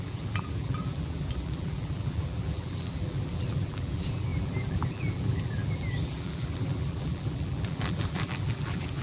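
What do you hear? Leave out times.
Crackling log fire: a steady low rumble with many scattered sharp pops and crackles, and a few faint high chirps.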